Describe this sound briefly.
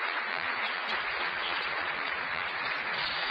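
A large theatre audience applauding, a steady dense clapping.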